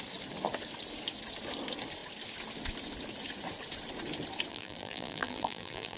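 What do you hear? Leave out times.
Spring water trickling and dripping down a rock face into a shallow pool.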